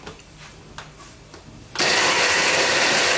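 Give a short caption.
Electric hand-blender chopper attachment chopping herbs and garlic into mayonnaise. A couple of light knocks as the motor unit is seated on the bowl.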